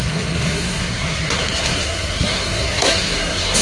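Steady low background hum with two sharp clicks, about a second and a half and three seconds in, as a Dyson V10 cordless stick vacuum is handled. No motor sound: the vacuum is dead and does not start.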